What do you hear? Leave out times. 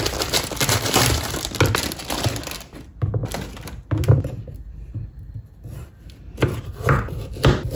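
Kitchen knife cutting carrots on a wooden cutting board.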